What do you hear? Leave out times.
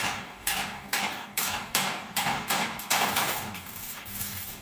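Electric arc welding on a steel bar grill frame.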